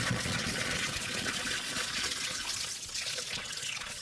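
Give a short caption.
Liquid pours out of a steel ATV fuel tank into a kitchen sink, splashing on the basin and running down the drain.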